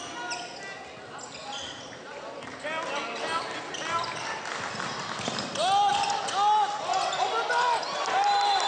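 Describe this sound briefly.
Basketball game in a school gym: a steady crowd murmur with a basketball bouncing on the hardwood and a few thuds.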